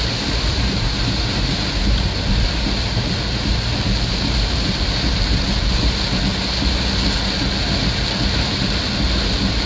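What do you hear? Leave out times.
Heavy rain falling on a moving vehicle's roof and windscreen, heard from inside the cabin as a steady hiss over a low, even engine and tyre rumble.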